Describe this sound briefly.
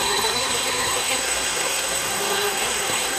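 Ridgid cordless drill with a small 7/64-inch bit running steadily at a constant pitch as it bores a pilot hole into the wooden cabinet.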